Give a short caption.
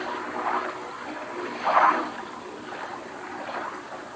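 Film underwater sound: a muffled wash of water with soft gurgling swells as free-divers swim downward.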